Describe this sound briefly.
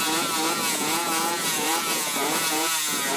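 A dense chorus of animals squealing, many overlapping high calls rising and falling in pitch without a break, over a steady background noise.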